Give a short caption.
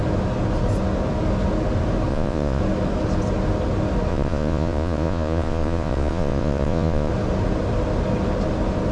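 Steady flight-deck noise of an airliner taxiing: a low rumble with a constant hum from the idling engines and aircraft systems. A few faint ticks are heard.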